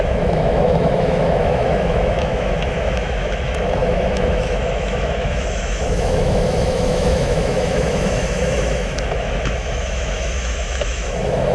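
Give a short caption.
Steady wind rush and road rumble on the microphone of a handlebar-mounted camera on a road bike moving at about 40 km/h.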